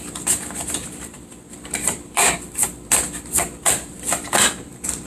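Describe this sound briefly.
A deck of tarot cards being shuffled by hand.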